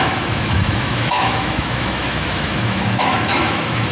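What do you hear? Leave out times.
Sharp metallic clicks and knocks, about nine at uneven intervals, as a long screwdriver or hex key works bolts into the metal frame of a baby-warmer stand, the tool knocking against the bolt and frame.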